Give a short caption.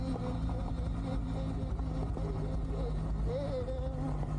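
Honda CBR650R inline-four motorcycle engine running at low, steady revs while riding slowly.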